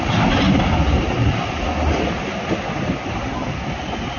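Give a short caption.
Heavy dump truck's diesel engine running low as it crawls across the steel loading ramp onto a ferry.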